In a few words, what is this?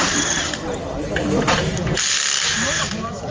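impact wrench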